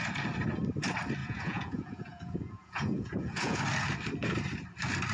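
A heavy diesel engine of road-construction machinery running close by, with irregular harsh noisy surges over its steady low rumble.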